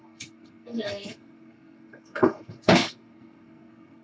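A kitten's short meow about a second in, then two loud, sharp noises about half a second apart, over a low steady hum.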